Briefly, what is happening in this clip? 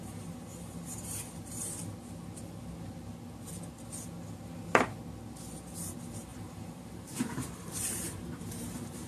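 Hands stacking and taping empty cardboard duct tape rolls.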